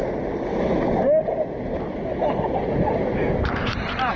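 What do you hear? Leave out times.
Water rushing and splashing around an inner tube sliding down an enclosed water slide and out into the splash pool, with the riders shouting and whooping over it.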